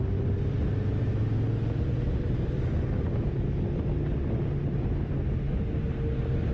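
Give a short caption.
Motorcycle riding at highway speed, heard from on the bike: heavy wind rumble on the microphone over the engine, whose note rises slowly as it accelerates.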